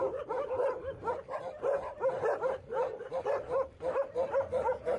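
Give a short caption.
A pack of large dogs barking behind a chain-link fence.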